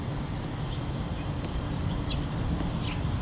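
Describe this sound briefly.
Outdoor background noise.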